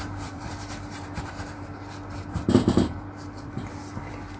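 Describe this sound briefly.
Flat bristle brush scratching and dabbing oil paint onto canvas in quick, faint strokes.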